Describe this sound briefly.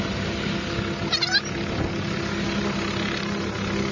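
Small helicopter's engine and rotor running on the ground.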